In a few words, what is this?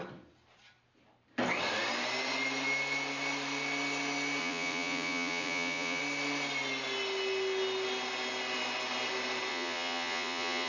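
thickness planer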